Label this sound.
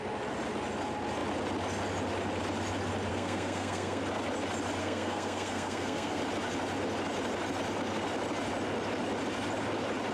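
freight train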